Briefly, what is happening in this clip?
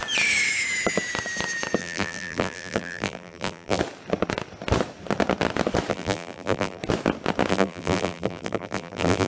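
Pronk Vuurwerk Back2Back Sound & Vision firework cakes firing: a dense run of shots and crackling bursts.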